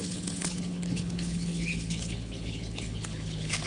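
Kitten lapping milk from a bowl: a few soft wet clicks over a steady low hum.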